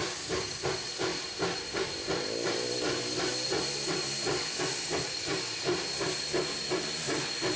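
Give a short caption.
Steam locomotive No. 152 working past under power.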